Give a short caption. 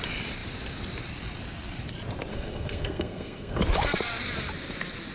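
Wind and handling noise on a fishing boat.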